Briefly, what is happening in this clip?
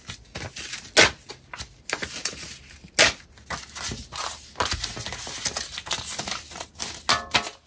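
Handling sounds on a work table: a few sharp clicks and knocks.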